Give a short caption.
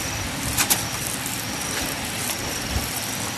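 Gloved hands breaking up and sorting dry wasp-nest comb on a bamboo slat mat, giving a few sharp clicks and faint crackles, while an insect trills in short high-pitched stretches in the background.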